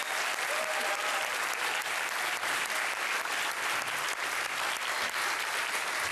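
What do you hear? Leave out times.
A large lecture-theatre audience applauding steadily.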